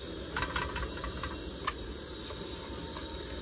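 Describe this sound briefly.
Steady hiss of a small burner on a gas cylinder heating a tawa, with a few light taps and clicks as rotis are rolled out and turned.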